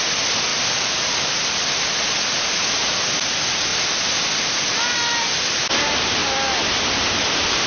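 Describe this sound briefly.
Loud, steady rushing of a large waterfall, the Arvalem (Harvalem) falls, plunging about 50 m into a pool.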